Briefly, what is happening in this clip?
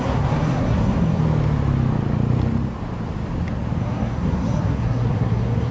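Mercedes-AMG GT C Roadster's twin-turbo V8 running at low speed as the car creeps forward and pulls away.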